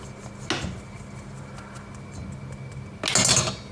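A sharp click about a second in as the mesh flour sieve knocks against the stainless steel mixing bowl, over faint light ticks. Near the end a loud crinkling rustle of the paper flour bag being handled.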